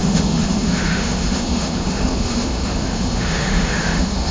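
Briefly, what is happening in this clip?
Steady low outdoor rumble, with faint scattered ticks as a knife cuts through a melon's rind.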